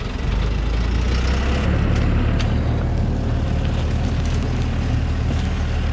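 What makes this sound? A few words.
truck engine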